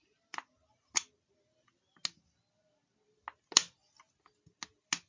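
Motorcycle rear shock absorber, clamped in locking pliers, being worked by hand: about eight sharp, irregular clicks and knocks, the loudest about three and a half seconds in.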